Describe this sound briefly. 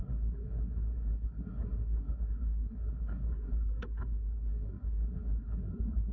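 Loud, steady low rumble of travel noise.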